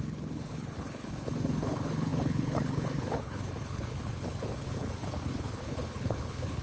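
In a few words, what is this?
motorcycle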